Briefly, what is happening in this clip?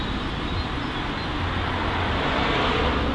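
Road traffic on a nearby street.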